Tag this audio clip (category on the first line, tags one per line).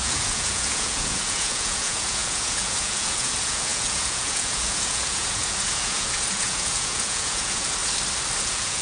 Soundscapes > Nature
field-recording
nature
rain
storm
thunder
thunderstorm
weather
wind